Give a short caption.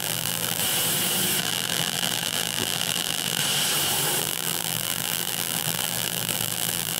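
Large sawmill band saw running steadily as timber is fed through it: an even, high hiss with a steady whine near the top.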